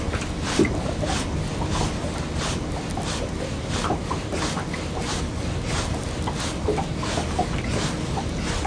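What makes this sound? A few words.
fishing reel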